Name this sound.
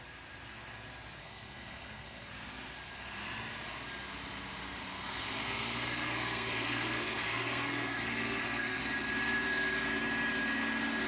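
truck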